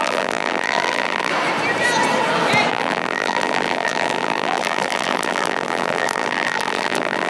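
Indistinct chatter of many voices in a large gym hall, a steady background murmur with no single voice standing out.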